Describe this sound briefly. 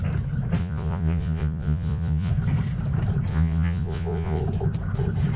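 Coil-spring wheels on a Mercedes G-Class crunching and clicking over ice and slush as the vehicle creeps forward, breaking up the ice, over a steady low engine rumble. The noise is pretty unnerving.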